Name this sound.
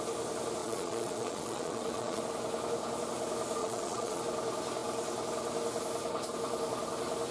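air compressor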